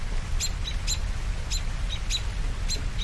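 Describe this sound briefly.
Birds chirping.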